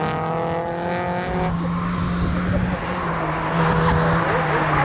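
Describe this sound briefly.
Slalom race cars driven hard through a cone course, their engines revving up and down as they accelerate and brake between the cones, with tyres squealing.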